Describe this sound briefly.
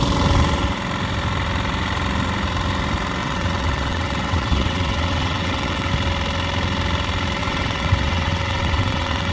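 Small sailboat's outboard motor running steadily under way at about four knots, over the wash of water along the hull.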